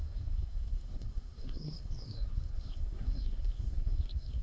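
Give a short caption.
Open-grassland ambience: a steady low rumble, with small birds calling over it throughout in short chirps, quick downward whistles and rapid ticking trills.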